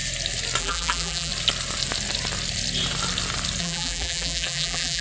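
Bitter gourd slices sizzling as they fry in hot oil in a steel kadai: a steady hiss with scattered small pops.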